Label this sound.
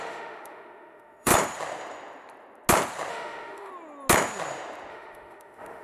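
pistol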